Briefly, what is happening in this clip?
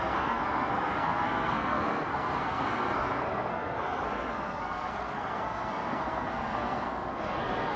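Continuous road traffic noise from cars, vans and lorries passing on a dual carriageway.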